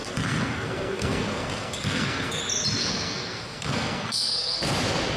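Basketball bouncing on a hardwood gym floor as it is dribbled, about one bounce a second, with sneakers squeaking on the court in the second half. Voices sound in the background.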